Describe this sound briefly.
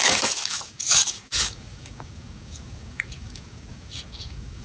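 An old book page being torn by hand: a series of short rips.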